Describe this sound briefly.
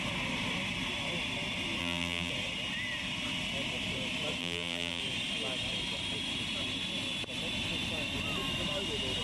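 A Bell 505 helicopter's Safran Arrius 2R turboshaft spooling up on the ground. Its high turbine whine rises steadily in pitch while the main rotor speeds up.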